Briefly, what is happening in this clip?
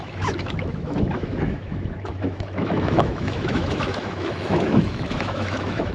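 Choppy sea water slapping and lapping irregularly against a small boat's hull, with wind buffeting the microphone.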